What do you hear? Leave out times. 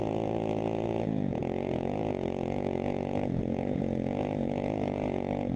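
Pit bike's single-cylinder four-stroke engine running under riding load on a rough dirt trail, its revs rising and falling repeatedly as the throttle is worked, with frequent knocks and rattles from the bike over rocky ground.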